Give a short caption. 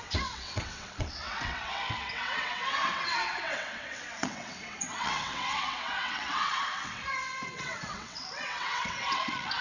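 Basketball dribbled on a hardwood gym floor during play, the bounces echoing in the hall.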